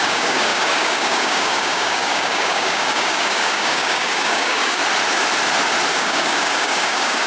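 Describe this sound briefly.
Sea surf: waves breaking and washing up.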